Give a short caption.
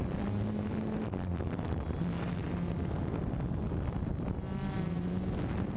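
DJI Phantom 2 quadcopter's motors and propellers droning steadily, heard from the onboard camera, with the pitch shifting now and then as the motor speeds change, and wind buffeting the microphone.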